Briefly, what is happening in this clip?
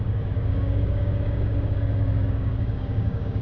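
Truck diesel engine running steadily, heard from inside the cab, as the compressor builds air brake pressure.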